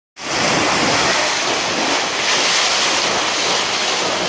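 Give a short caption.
Artificial waves in a wave pool rushing, churning and splashing against the pool wall.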